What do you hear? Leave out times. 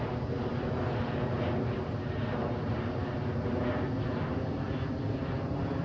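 Jet engines of a Boeing 737 climbing out overhead after takeoff: a loud, steady rumble with a crackling edge.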